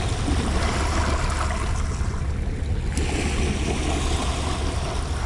Grand-Couronne, France - Boat on the Seine river
By night, the Viking Kadlin boat is passing by on the Seine river.